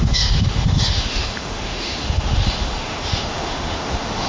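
Small birds chirping: a quick run of short, high, downward-sweeping chirps, about three a second, over an uneven low rumble.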